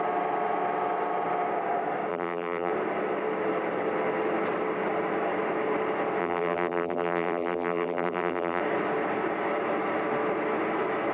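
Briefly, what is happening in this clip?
Diesel railcar running, heard from inside the passenger cabin.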